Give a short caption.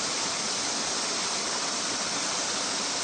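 Shallow mountain stream running over rocks, a small cascade pouring steadily into a pool.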